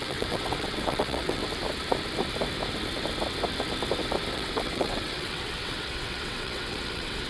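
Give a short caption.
Steady flight-deck noise of an Airbus A330-200 taxiing on idling engines, heard inside the cockpit: a constant hum and hiss with frequent small clicks and rattles.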